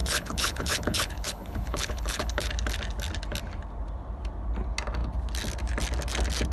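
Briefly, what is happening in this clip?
Hand screwdriver clicking as it is turned back and forth, tightening a screw into a white uPVC flag hinge.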